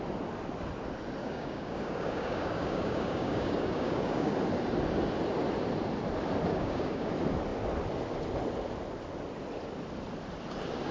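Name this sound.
ocean surf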